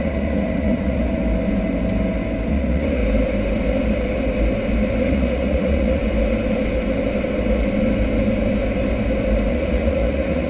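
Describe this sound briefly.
Steady drone of a Boeing C-17 Globemaster III's four Pratt & Whitney F117 turbofan engines, heard from inside the aircraft on its descent.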